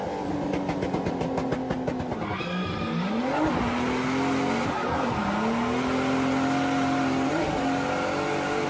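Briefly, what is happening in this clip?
Drift car engine revving hard, heard from inside the cabin, its pitch rising and falling over and over with the throttle, over loud tyre squeal and road noise.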